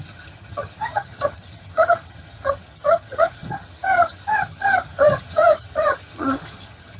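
Young Dogo Argentino puppies whimpering: a run of about fifteen short, high, squeaky cries, two or three a second, each rising and falling in pitch. They stop about a second before the end. A couple of soft low thumps fall among them.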